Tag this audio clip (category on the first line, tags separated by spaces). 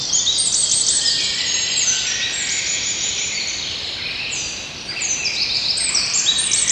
Soundscapes > Nature
birdsong field-recording forest background peaceful natural ambience soundscape nature rural calm birds European-forest outdoor Poland ambient atmosphere environmental wild